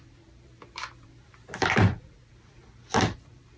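Four short handling sounds as a hot glue gun is used and a small decoration is pressed onto a cardboard gift box; the third, a knock just past halfway, is the loudest.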